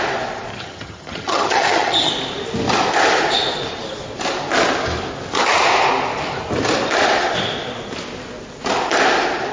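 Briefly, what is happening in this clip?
Squash rally in an echoing hall.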